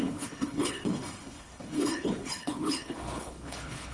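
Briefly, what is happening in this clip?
Hand tools working leather on a wooden workbench. A knife is drawn along a paper pattern.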